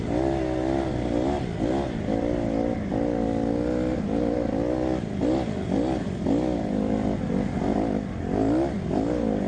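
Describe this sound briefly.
Honda CRF150R dirt bike's single-cylinder four-stroke engine, heard from on board while riding a trail. Its pitch rises and falls constantly with the throttle and gear changes.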